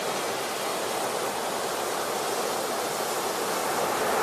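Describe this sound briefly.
Ocean surf.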